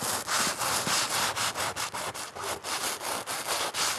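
Fingertip scraping across frost on a Big Agnes tent's nylon fly, drawing in the ice: a quick run of scratchy rubbing strokes, about four a second.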